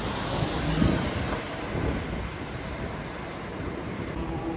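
City street ambience: a steady wash of traffic noise with wind on the microphone. A low steady hum comes in near the end.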